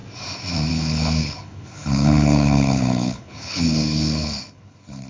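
Corgi puppy snoring in its sleep: three long, pitched snores in a row, then a shorter, fainter one near the end.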